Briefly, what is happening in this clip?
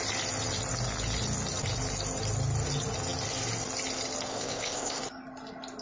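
Stuffed pumpkin-leaf fritters frying in hot oil in an aluminium wok.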